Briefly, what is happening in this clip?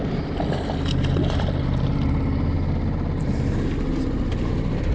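A steady low hum with wind noise aboard a small fishing boat.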